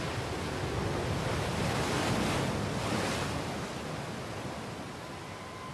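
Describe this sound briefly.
Ocean surf, waves breaking and washing in, swelling and falling back several times.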